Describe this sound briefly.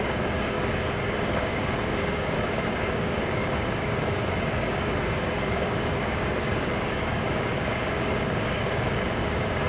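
A steady machine hum that holds constant throughout, with several fixed tones over a noisy drone.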